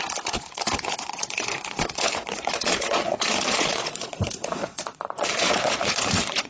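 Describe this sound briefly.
Clear plastic packaging crinkling and a cardboard toy box being handled, irregular crackles with a few sharper knocks.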